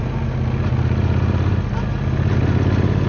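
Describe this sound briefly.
A stock-exhaust 2023 Triumph Speed Twin 900's parallel-twin engine runs under way on the road.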